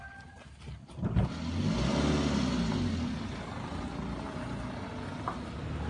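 A sharp knock about half a second in, then a car engine running and revving up and down as the car drives off, growing louder near the end.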